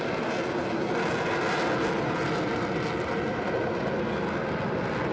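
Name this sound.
jet aircraft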